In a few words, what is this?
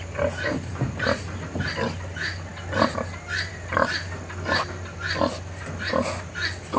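pig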